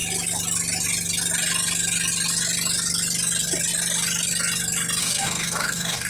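Boat engine running steadily with a constant low hum, under a hiss of wind and water as the boat moves.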